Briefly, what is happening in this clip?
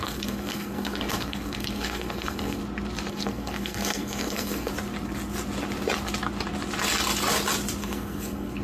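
Layers of packing wrap being pulled and torn off an object by hand: irregular crinkling, rustling and tearing.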